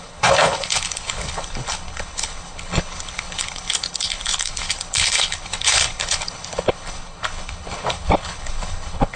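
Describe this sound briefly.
A trading card pack's wrapper being torn open and crinkled by hand, in irregular bursts of crackling.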